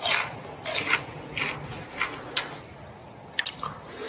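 Close-miked sounds of handling and eating crispy fried chicken: a string of short, irregular crunches and wet smacks.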